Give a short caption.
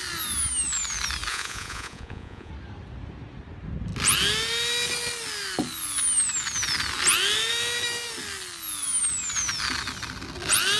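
Hitachi electric drill boring holes through the wall of a split bamboo stalk, four separate runs. Each run starts with a whine that jumps up in pitch.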